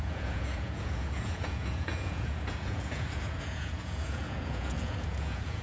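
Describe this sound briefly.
Freight train of boxcars, covered hoppers, a tank car and gondolas rolling past.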